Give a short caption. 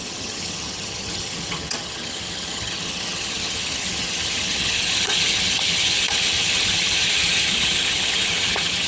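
Self-inflating foil balloon pouch fizzing as the reaction inside gives off gas.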